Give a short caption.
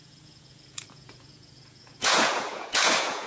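Gunfire from handguns firing at steel targets.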